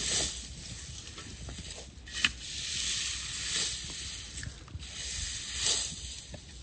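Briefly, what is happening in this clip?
Wood fire burning down to embers in a brick fire pit, hissing softly in swells that rise and fade, with a few faint crackles.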